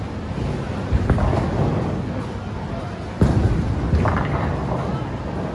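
Bowling alley din: the low rumble of balls on the lanes and sudden pin crashes, about a second in and again midway, over people's chatter.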